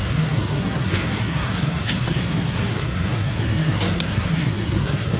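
Steady outdoor background rumble and hiss, with a few faint clicks.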